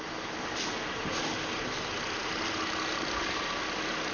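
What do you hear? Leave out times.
Nissan Murano's warmed-up 3.5-litre V6 engine idling steadily.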